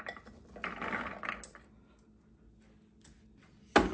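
Soaked chickpeas poured from a mesh strainer into a plastic food processor bowl, rattling in two bursts in the first two seconds. Near the end comes one loud clack as the processor's plastic lid is fitted onto the bowl.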